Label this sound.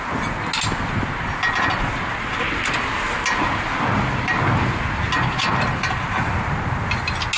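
hand tools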